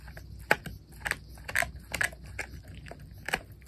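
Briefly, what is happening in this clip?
Pit bull terrier puppy gnawing a hard chew treat held in a hand.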